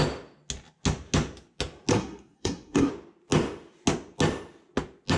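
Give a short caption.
Ball-peen hammer tapping a grease seal down into the bore of a 1974 Jeep CJ-5 front wheel hub, worked around the seal's rim.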